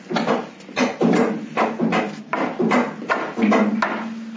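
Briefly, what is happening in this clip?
Clattering and knocking of slab formwork being stripped: wooden planks and props knocked and pulled loose from under the concrete, with metallic clinks.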